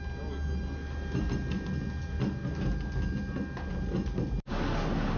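Metallic clicks and rattles as a wheeled helicopter is rolled on its tow bar across the metal floor grating of an aircraft cargo hold, over a steady low hum and a thin whine. The sound cuts off suddenly near the end and gives way to a different steady rumble.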